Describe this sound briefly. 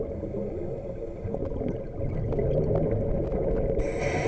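Underwater recording of scuba exhaust bubbles from a diver's regulator.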